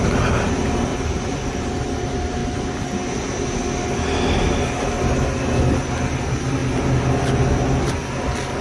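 Volvo Penta diesel engine of a crawler pile-driving rig running steadily: a low, even drone with a faint steady whine above it.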